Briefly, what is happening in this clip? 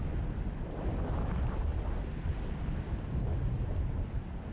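Wind buffeting the microphone in steady gusts, with the rush and lap of river water underneath.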